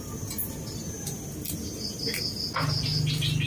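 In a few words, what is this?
insects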